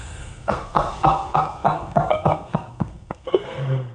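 A man laughing heartily: a run of about ten quick 'ha' pulses, about four a second, fading out and followed by a short hum. The sound then cuts off suddenly.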